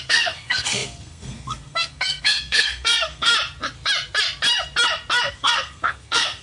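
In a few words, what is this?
dog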